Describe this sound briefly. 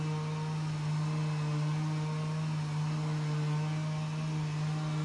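Electric power tool motor running with a steady hum.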